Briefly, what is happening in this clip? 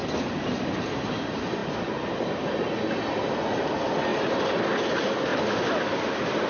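Norfolk Southern freight train rolling past: the cars' steel wheels clack over rail joints in a steady, loud rumble.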